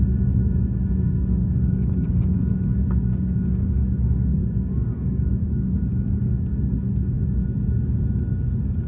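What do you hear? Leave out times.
Cabin noise of an ATR 72-600's twin turboprops on final approach: a steady low drone with a strong hum and a few thin, steady high-pitched tones above it.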